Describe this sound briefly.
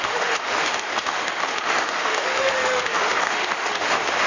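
Audience applauding.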